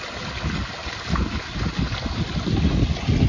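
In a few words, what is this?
pool water jet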